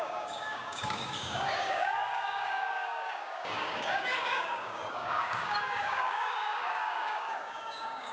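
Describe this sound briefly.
Volleyball rally in a large sports hall: sharp smacks of the ball being struck, with long shouts from players and spectators throughout.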